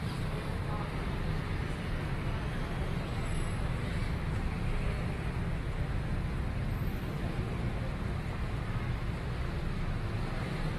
Binhai 1st Rd., Gushan Dist. - walking on the Road
walking on the Road, Traffic Sound, Various shops voices
Sony PCM D50+ Soundman OKM II
Kaohsiung City, Taiwan, 21 May 2014